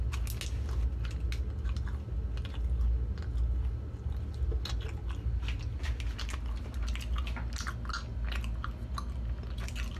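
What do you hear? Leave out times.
A person biting and chewing a chocolate-coated snack bar close to the microphone, with scattered crunches and wet mouth clicks, over a steady low hum.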